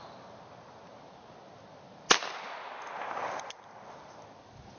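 One shot from a Ruger New Model Blackhawk .45 Colt single-action revolver about two seconds in, with a trailing echo. About a second and a half later come a few light clicks as the hammer is cocked for the next shot.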